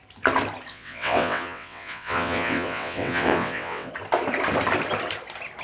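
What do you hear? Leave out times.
Water splashing and sloshing in a shallow bathtub as a group of week-old ducklings swim and paddle.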